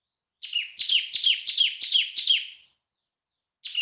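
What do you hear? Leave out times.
Caged bar-winged prinia (ciblek) singing loudly.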